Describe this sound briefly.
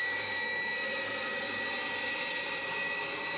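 Full-metal Kirby G4 upright vacuum cleaner with a 10-blade aluminum fan running steadily while vacuuming shampooed carpet: a constant high whine from the motor and fan over the rush of air.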